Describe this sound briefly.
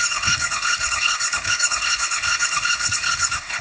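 Electric starter motor cranking the CRF500L's Honda CB500X parallel-twin engine: a loud, steady high whine with a rhythmic pulse.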